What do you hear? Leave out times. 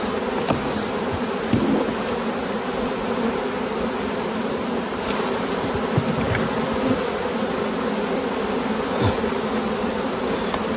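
Honeybees buzzing steadily around an open hive, with a few short sharp clicks and knocks as wooden frames are levered and lifted with a steel hive tool.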